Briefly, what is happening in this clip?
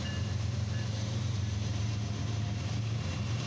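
Norfolk Southern freight train passing close by, led by GE Evolution-series diesel locomotives.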